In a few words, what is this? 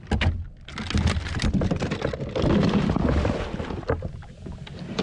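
kayak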